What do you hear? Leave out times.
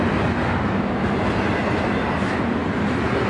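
A BNSF intermodal freight train's double-stack and trailer flatcars rolling past at speed: a steady, loud rumble and clatter of steel wheels on the rail joints.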